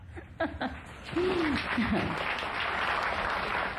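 Large audience applauding, the clapping starting about a second in and holding steady, with a few voices calling out over it.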